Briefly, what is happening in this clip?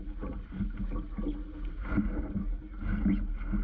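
Vaucluse Junior sailing dinghy under way: steady wind rumble on the action camera's microphone over water washing against the hull, with occasional short, sharper sounds.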